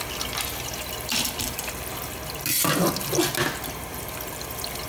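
Wet handling at a kitchen sink: a plastic grocery bag crinkling and gutted bluefish being moved in it, with water dripping. A few short, sharp rustles stand out, the loudest about three seconds in.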